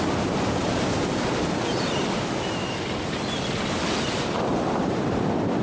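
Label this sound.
ocean waves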